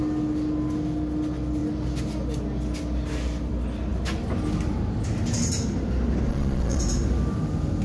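Inside a MAZ-203 city bus: the engine runs with a low rumble and a steady whine that fades out about halfway, over knocks and rattles of the body. Near the end come two short hisses of air about a second apart.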